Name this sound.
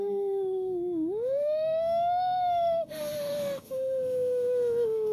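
wail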